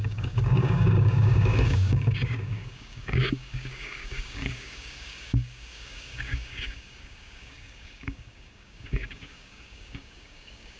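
Wind buffeting the microphone over water rushing along the hull of a sailboat under sail in a fresh breeze. The heavy wind rumble drops away about two and a half seconds in, leaving the wash of water and a few scattered knocks and slaps.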